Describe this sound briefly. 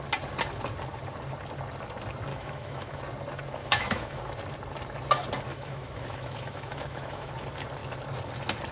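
Chicken adobo with potatoes bubbling at a simmer in a metal pot, over a steady low hum.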